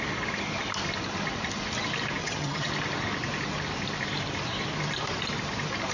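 Märklin H0 model train running on K-track rails: a steady hissing running noise with a faint low hum and scattered light clicks, one sharper click about half a second in.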